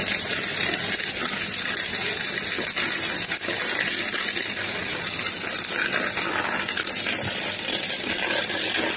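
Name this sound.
vacuum cleaner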